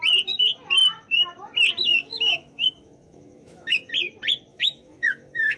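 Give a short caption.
Drongo singing a fast, varied string of short whistled notes mixed with harsh chatters and sharp clicks.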